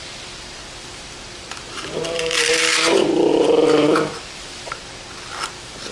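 A person's wordless vocal sound, held at a steady pitch for about two seconds starting a little after one and a half seconds in, with a short breathy rush in the middle. A similar sound starts again near the end.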